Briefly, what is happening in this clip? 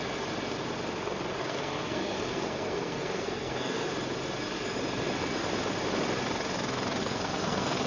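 CH-53K King Stallion heavy-lift helicopter running with its rotor turning, its three turboshaft engines giving a high whine over the rotor rush.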